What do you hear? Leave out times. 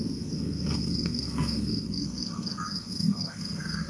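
Cricket chirping steadily, a fast, even train of pulses.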